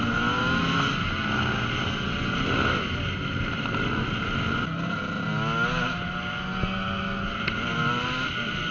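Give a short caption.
Motorcycle engines on a group ride, the ridden dirt bike's engine running steadily, with its revs repeatedly climbing and dropping as it accelerates and shifts.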